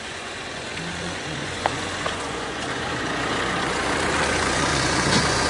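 Car engine running with a steady rumble that grows gradually louder.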